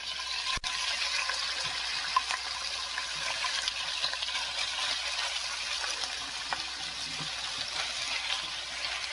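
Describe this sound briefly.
Sliced pork sizzling steadily in a hot frying pan.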